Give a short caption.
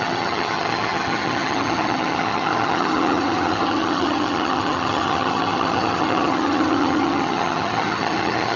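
Harbor Freight Chicago Electric dual-action polisher with a 4-inch orange foam pad running steadily at a constant speed, compounding a painted fender panel.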